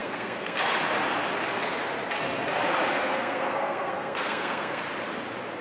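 Ice hockey rink during a youth game: a steady din of spectators' voices and arena noise, with sudden thuds and slaps from sticks, puck and boards.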